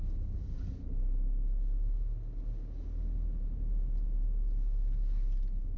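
A car running, heard from inside its cabin as a steady low rumble. The sound cuts off abruptly near the end.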